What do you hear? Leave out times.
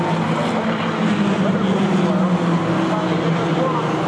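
A pack of mini stock race cars running together around a short oval, their engines rising and falling in pitch again and again as they accelerate down the straights and lift for the turns.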